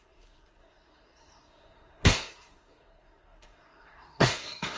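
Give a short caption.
WE Glock 34 gas blowback airsoft pistol on green gas, firing single shots.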